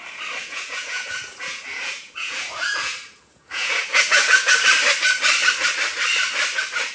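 Plain chachalaca calling: rapid, repeated grating calls in long runs, with a short break about three seconds in before the calling resumes.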